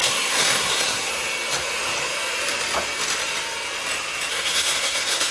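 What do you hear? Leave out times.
Electric hand mixer running, its beaters whisking thin, liquidy cake batter in a glass bowl.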